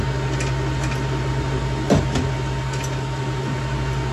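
Sharp clicks of hard chair parts being handled as a gaming chair's metal tilt mechanism is fitted to the seat underside: one loud click about two seconds in and another at the very end, with a few faint ticks between. A steady low hum runs underneath.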